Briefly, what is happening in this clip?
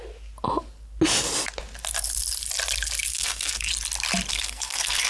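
Mint milk poured from a plastic bottle into a clear plastic cup packed with ice: a dense pouring hiss with the ice crackling and clicking in the cup.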